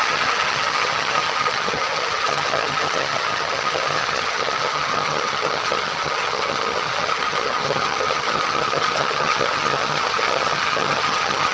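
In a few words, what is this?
rain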